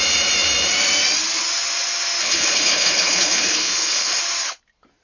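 Cordless drill turning a hole saw through a white sheet, cutting a round gauge hole; the motor's whine wavers up and down in pitch under the changing load. It stops abruptly about four and a half seconds in.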